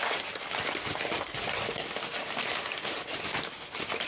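Hands unwrapping a small wrapped item: the wrapping rustles and crinkles irregularly, with scattered sharp little crackles.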